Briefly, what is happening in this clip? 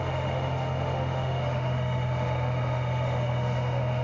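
Internal-combustion engine and geared drivetrain of a two-foot-gauge geared locomotive, heard from underneath as it rolls along the track.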